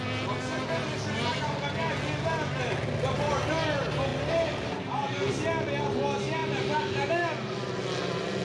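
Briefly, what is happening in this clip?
Several four-cylinder stock car engines racing together, their pitch rising and falling over and over as the cars accelerate and lift through the corners.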